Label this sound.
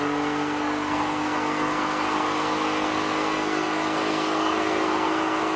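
boat engine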